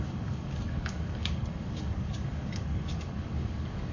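A handful of light, sharp clicks and taps as hands work the plastic parts of an RC truck, fitting a battery into it, over a steady low hum.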